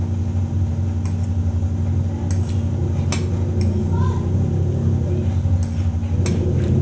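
A metal fork clinking against a ceramic plate while picking up noodles: about six sharp, separate clinks over a steady low hum.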